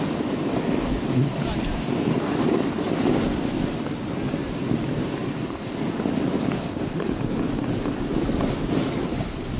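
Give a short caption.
Wind rumbling on the microphone of a camera moving downhill on snow, with the steady scrape of snow sliding underfoot.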